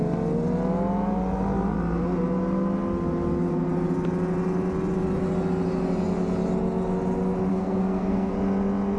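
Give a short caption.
Kawasaki Ninja ZX-25R's 250 cc inline-four engine heard from on board while riding.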